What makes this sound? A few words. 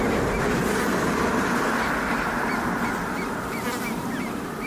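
grebe chicks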